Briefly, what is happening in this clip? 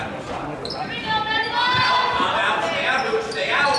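Basketball dribbled and bouncing on a hardwood gym floor, under a steady mix of shouting voices from players, coaches and spectators, all echoing in a large gymnasium.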